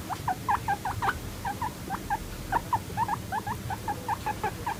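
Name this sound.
guinea pig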